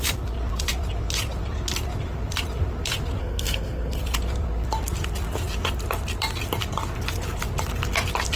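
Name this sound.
scissors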